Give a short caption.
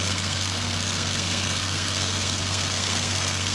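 Rolls-Royce V12 piston aero engine on a ground-run trailer, idling steadily with its propeller turning: a loud, even, low hum with no revving.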